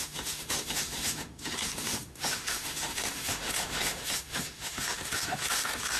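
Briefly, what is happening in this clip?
A small plastic spoon scraping and clicking quickly against a plastic candy tray as powder and water are stirred together.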